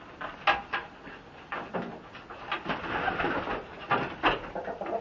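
Barred Rock hens making soft calls, mixed with scattered sharp taps and a patch of rustling; a short pitched cluck comes near the end.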